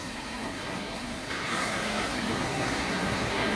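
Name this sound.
welding machinery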